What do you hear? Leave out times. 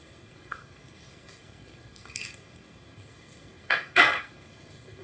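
Light clinks and taps of a metal spoon against a plate and bowl while panipuri shells are filled.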